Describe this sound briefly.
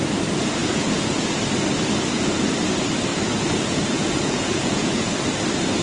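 Steady outdoor rushing noise that holds an even level throughout, with no distinct events.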